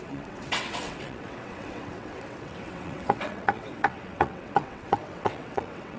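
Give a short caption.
Knife chopping sundae on a cutting board.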